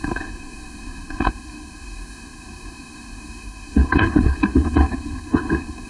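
A cat playing with a feather wand toy: a couple of soft taps, then a cluster of sharp knocks and rattles about three and a half seconds in as the cat bats and scrambles on the wooden bench and the wand swings.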